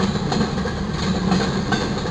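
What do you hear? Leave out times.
Freight cars, mostly empty flatcars, of a manifest train rolling steadily past: a continuous rumble of steel wheels on rail with repeated wheel clicks.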